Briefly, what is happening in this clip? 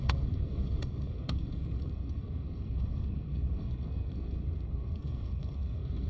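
A vehicle driving over a rutted, snowy dirt road, heard from inside the cab: a steady low rumble of engine and tyres.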